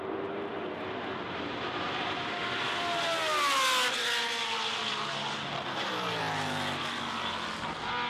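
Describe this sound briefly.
Racing cars passing at speed, engines revving high.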